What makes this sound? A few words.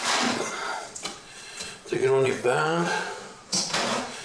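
male voice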